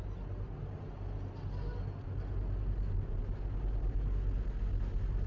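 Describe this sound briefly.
Diesel engine of a river passenger boat running steadily, heard from on board as a low drone with water and wind noise above it.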